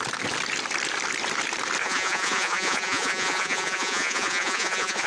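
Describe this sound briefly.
A large crowd of cadets applauding.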